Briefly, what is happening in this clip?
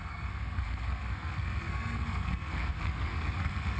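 Honda Transalp V-twin motorcycle riding on a gravel track, its engine note rising and falling with the throttle under heavy wind noise on the camera's microphone.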